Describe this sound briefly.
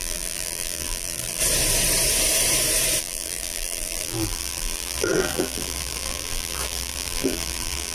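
Pork and pork intestines sizzling in a metal pot with a steady hiss.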